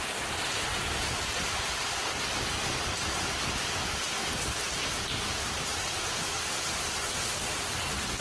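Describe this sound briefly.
Heavy rain falling in a steady hiss.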